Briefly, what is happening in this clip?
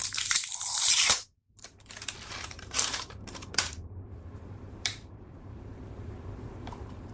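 Plastic packaging bag of a rainbow slime toy crinkling and being torn open, in two long rustling stretches. In between and afterwards there are short clicks and taps as the hard clear plastic rainbow-shaped slime case is handled.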